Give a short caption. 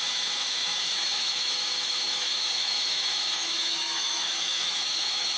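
CNC lathe running steadily while machining a brass hex fitting, a continuous whir of spindle and cutting.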